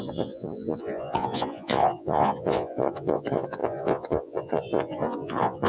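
Close-miked crunching and chewing of dry, hard pieces of edible clay: an irregular run of sharp cracks and crunches, loudest about two seconds in.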